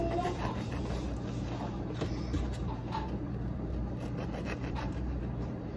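Kitchen knife sawing through soft bread rolls: faint, soft scraping with a few light taps.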